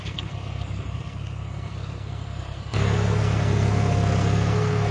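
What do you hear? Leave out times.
John Deere 5310 tractor's three-cylinder diesel engine running steadily under load while pulling a reversible plough through the soil.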